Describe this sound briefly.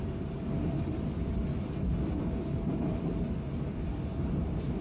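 Seoul Subway Line 4 electric train (set 454, Mitsubishi GTO-VVVF) running, heard from inside the passenger car.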